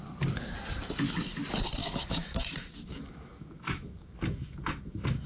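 Plastic housing of a cordless drain auger being handled and pressed together by hand: a run of plastic clicks and knocks, bunched about two seconds in, then four sharp separate clicks about half a second apart.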